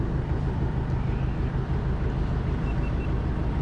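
Small motor boat's engine running steadily, a low even drone under water and air noise.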